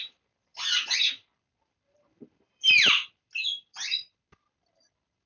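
Parakeets bathing in a steel dish of water: two short bursts of splashing and flapping, then a loud harsh squawk that falls in pitch about two and a half seconds in, followed by two short chirps.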